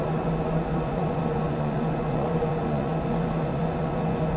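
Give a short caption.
Steady cabin noise inside a Soyuz spacecraft during the third-stage engine burn.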